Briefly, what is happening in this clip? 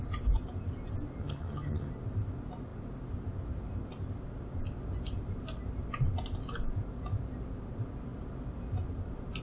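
Irregular, scattered clicks of a computer mouse and keyboard as mesh edge loops are moved in Blender, over a faint steady low hum.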